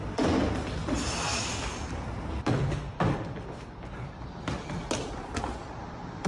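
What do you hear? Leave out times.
Parkour jumps and landings: shoes and hands striking concrete and brick ledges and walls in a series of sharp thuds and slaps.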